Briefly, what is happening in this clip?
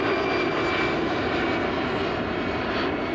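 Airbus A320-214's twin CFM56 turbofan engines at take-off thrust as the airliner climbs out.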